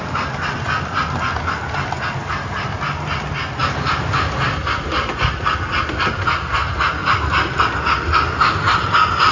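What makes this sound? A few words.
model train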